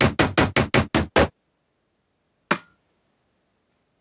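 A quick, uneven run of about seven hard knocks in the first second and a half. Nearly three seconds in comes a single sharp click with a brief metallic ring.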